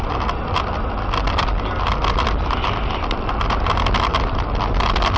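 Loud rumble of a moving vehicle, with many irregular knocks and rattles throughout.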